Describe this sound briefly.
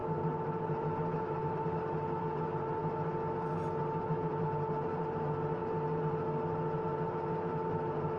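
Metal lathe running steadily while turning a steel bar, with a steady whine that holds one pitch throughout.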